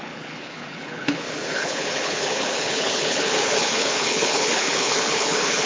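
A click, then a blower switching on and running with a steady air rush, swelling over about a second and easing near the end.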